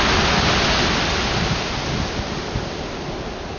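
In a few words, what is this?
ocean waves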